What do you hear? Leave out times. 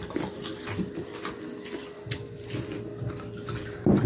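Cola poured from a glass Coca-Cola bottle into a glass, a faint liquid pour with scattered small clinks.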